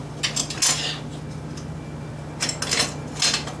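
A lamp reflector is slid onto a Joker-Bug light head and locked into place. It gives a few light clicks and knocks about half a second to a second in, and another cluster near the three-second mark.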